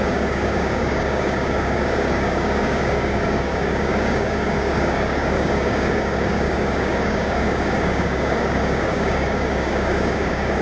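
Cessna 172's piston engine and propeller running steadily in level flight, heard from inside the cabin as an unchanging drone.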